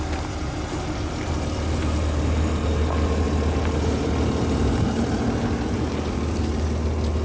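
New Holland hydraulic excavator's diesel engine running steadily with a low, even drone.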